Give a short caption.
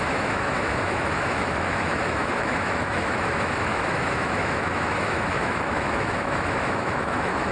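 Airflow rushing steadily over a camera riding on a flying RC plane, with the even hum of the plane's motor and propeller.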